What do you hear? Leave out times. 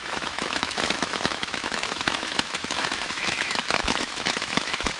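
Downpour of rain falling steadily on a camping tarp, with many separate drop hits.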